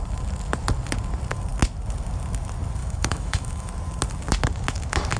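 Wood campfire crackling: irregular sharp pops and snaps of burning sticks over a low steady rumble. The pops come faster in the second half, and the loudest snap falls about one and a half seconds in.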